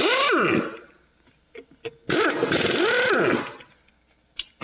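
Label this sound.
impact wrench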